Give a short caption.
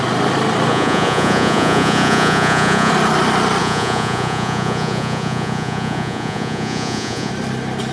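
A motor vehicle passing by.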